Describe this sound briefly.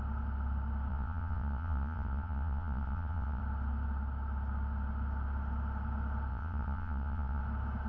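Cessna 172 Skyhawk's piston engine and propeller running steadily in flight, heard inside the cabin as a loud, even drone with a deep hum and no change in pitch.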